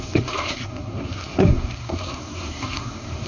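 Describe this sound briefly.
A Tesla Model S driver's door being opened and a person climbing out, with rustling and clicks.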